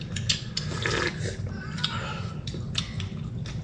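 Close-up eating sounds: broth sipped and slurped from a ceramic soup spoon, with mouth smacks and small clicks, over a steady low hum.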